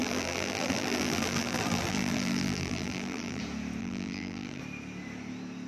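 A motor vehicle passing on a nearby road, growing louder to a peak about one and a half seconds in and then slowly fading, over a steady low hum.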